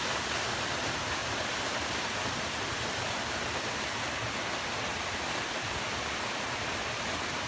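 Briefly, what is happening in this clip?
Waterfall rushing steadily.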